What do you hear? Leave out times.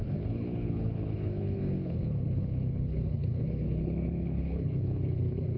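Motorcycle engine running under way, heard from the bike itself.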